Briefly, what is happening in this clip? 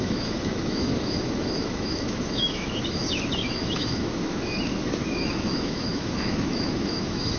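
A cricket or bush-cricket keeps up a steady, evenly pulsed high chirping, with scattered short bird calls. Underneath is a low rumble, with thunder dying away in the first moment as a storm approaches.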